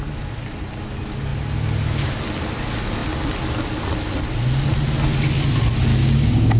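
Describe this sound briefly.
Road traffic crossing a wet grade crossing.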